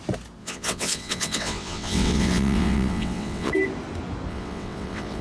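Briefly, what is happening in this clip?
Car keys jangling and clicking at the ignition.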